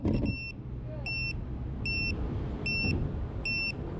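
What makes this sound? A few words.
drone beeper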